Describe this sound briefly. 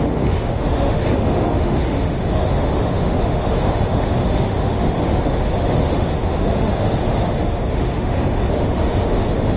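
Loud, steady wind rushing over the microphone of a triathlon bike descending fast, with a faint steady high-pitched whine and a few short clicks spread through.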